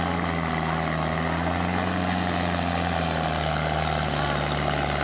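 Mahindra Arjun Ultra 605 tractor's diesel engine running steadily as it hauls two trailers loaded with sugar cane, its pitch dipping slightly about halfway through.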